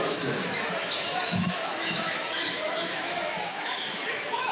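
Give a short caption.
Basketball dribbled on a hardwood gym court.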